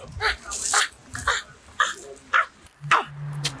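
A dog barking repeatedly, about twice a second.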